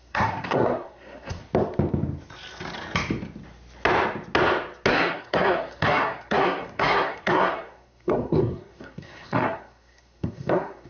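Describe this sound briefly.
Dead blow hammer striking an antique wooden chair frame to knock its doweled joints apart.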